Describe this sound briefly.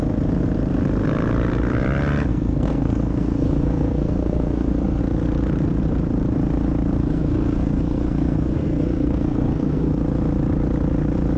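Sport quad ATV engine running steadily under way on a trail, its pitch changing several times. Occasional sharp clicks and knocks sound over it.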